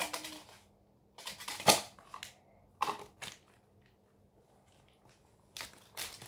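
Crinkling and tearing of toy packaging, a thin white wrapper and a small cardboard box being pulled open by hand, in four short bursts with pauses between, the loudest about one and a half seconds in.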